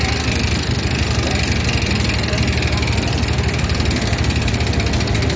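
Bicycle chain running through a handheld chain-cleaner tool as the cranks are turned, a steady whirring rattle with an even low pulse from the links passing.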